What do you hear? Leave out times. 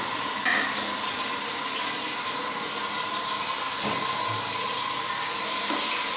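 A 2004 wall-hung Armitage Shanks Melrose toilet being flushed.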